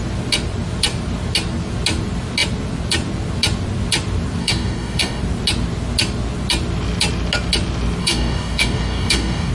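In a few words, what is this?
ticking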